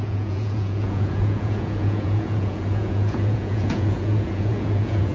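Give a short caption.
Steady low hum of kitchen machinery.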